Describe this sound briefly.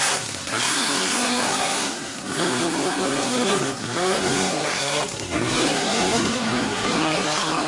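Mud trucks' engines revving hard through a mud pit, the pitch climbing and dropping again and again as the drivers work the throttle.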